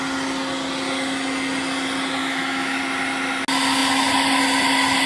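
Hairdryer running steadily on hot, blowing into a motorcycle petrol tank to dry it out after rinsing, with a constant hum under the rush of air. About three and a half seconds in, the sound suddenly becomes louder and hissier.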